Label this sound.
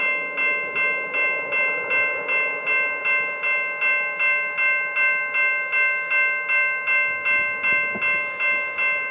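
crossing bell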